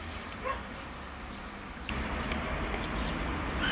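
Outdoor ambience with a steady low rumble, a short distant animal call about two-thirds of a second in and another brief high call near the end. The background noise grows louder about two seconds in.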